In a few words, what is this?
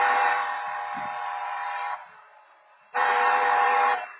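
train horn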